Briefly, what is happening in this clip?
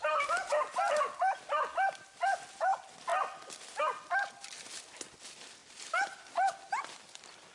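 A pack of beagles giving tongue on a rabbit's track in quick, overlapping yelps and barks.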